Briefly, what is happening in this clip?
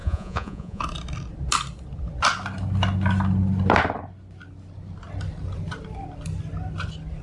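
An old plastic electrical outlet box being cut and broken apart with a hand tool.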